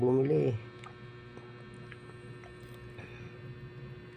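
Steady low electrical hum, with a few faint clicks of metal coins being handled.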